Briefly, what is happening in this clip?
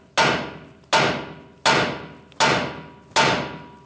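Hammer blows on the steering knuckle of a Ram 1500's front suspension, knocking the ball joint's taper loose.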